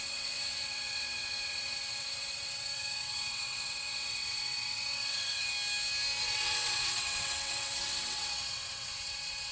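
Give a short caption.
Matrix 250R electric flybarless RC helicopter flying and hovering.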